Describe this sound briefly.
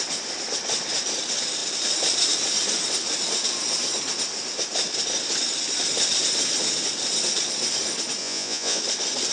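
Locomotive-hauled passenger coaches rolling along the station track, wheels clattering over the rails with a steady high-pitched squeal.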